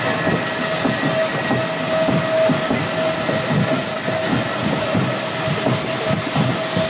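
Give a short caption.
Roller-coaster train running along its steel track: a dense, continuous clatter of wheels.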